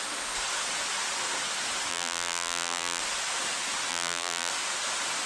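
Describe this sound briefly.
A small waterfall falling down a rock face into a shallow plunge pool: a steady, even rush of water with a strong hiss.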